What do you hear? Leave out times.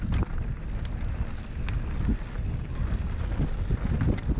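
Wind buffeting the microphone of a helmet camera on a mountain bike descending a dirt trail at speed, over a steady rumble of tyres on dirt and frequent short rattles and knocks from the bike on bumps.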